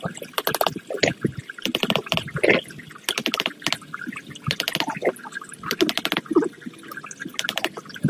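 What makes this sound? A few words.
knocking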